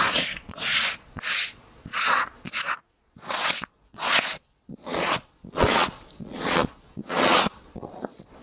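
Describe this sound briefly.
Hands rubbing and squishing foaming cleanser lather, a dense, continuous scrubbing noise.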